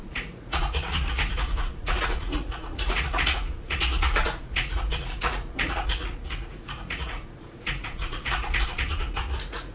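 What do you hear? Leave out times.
Typing on a computer keyboard, quick key clicks in bursts with short pauses between them.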